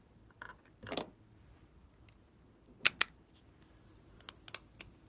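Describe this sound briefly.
Small plastic clicks and taps of lipstick tubes and caps being handled.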